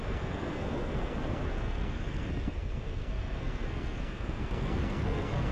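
Strong wind off the sea hitting the microphone, a loud steady rushing, with surf on the beach behind it.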